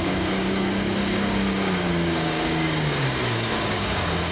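Diesel engine of a John Deere pro farm pulling tractor running loudly at the starting line; its pitch slides down about two seconds in, then picks up again near the end as black smoke pours from the stack.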